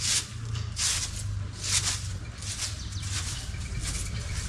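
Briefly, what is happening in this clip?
A broom sweeping paved ground.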